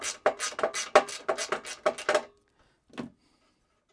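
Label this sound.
metal parts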